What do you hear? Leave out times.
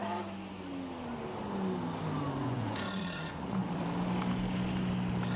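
Drift cars' engines running hard.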